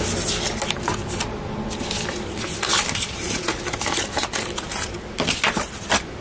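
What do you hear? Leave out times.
Plastic polymer banknotes being handled and sorted by hand, crinkling, snapping and rustling irregularly as they are fanned, shuffled and laid down on the desk.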